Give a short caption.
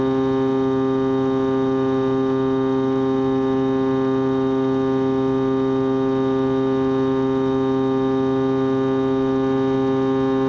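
Skywalker X-8 flying wing's motor and pusher propeller running at a steady cruise throttle, a constant buzzing drone heard close up through the onboard camera. The pitch and level do not change.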